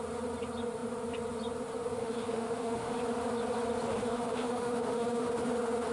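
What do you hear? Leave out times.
Many honeybees buzzing in a steady hum.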